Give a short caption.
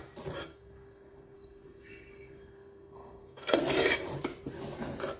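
Metal serving spoon scraping and knocking against the inside of an aluminium pressure cooker while turning cooked rice.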